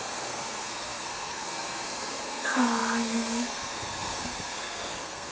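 Steady background hiss with one short, even-pitched voiced sound, like a brief 'ooh' or hum from a person, about two and a half seconds in, lasting just under a second.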